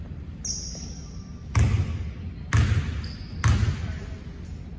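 A basketball bouncing on the court three times, about a second apart, each bounce ringing on in the hall.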